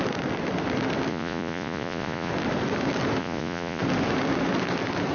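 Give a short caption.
Steady rain falling on an umbrella overhead, with a steady low hum underneath from the engines of the passing self-unloading bulk carrier.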